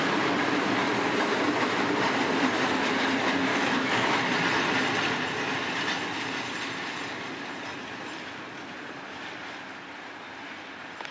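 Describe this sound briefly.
Freight train of loaded fuel tank wagons rolling past close by, the wheels clattering steadily over the rails.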